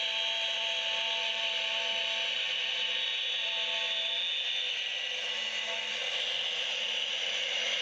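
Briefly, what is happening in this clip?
Haynes build-your-own jet engine model running through its timed cycle. Its small electric motor whirs loudly as it spins the plastic fan and compressor stages, almost overpowering the model's jet sound.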